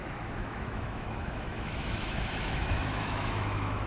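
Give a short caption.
Steady low engine hum over traffic noise.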